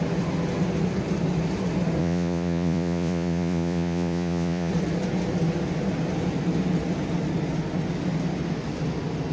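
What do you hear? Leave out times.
Industrial hot-air popcorn production line running: the popping machine and its conveyor belts make a loud, steady mechanical rush over a constant low hum.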